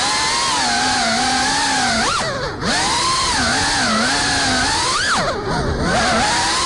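Brushless motors and propellers of a GEPRC CineLog35 FPV cinewhoop whining, the pitch rising and falling with the throttle. Two brief dips in the whine, about two and a half seconds in and again near six seconds, as the throttle is cut.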